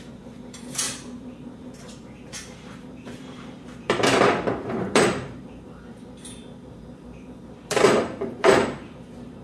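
Metal burner grates of a gas stove clanking as they are set back onto the stove top: a few sharp metallic clatters, loudest in two pairs about three and a half and seven and a half seconds in, with lighter knocks between.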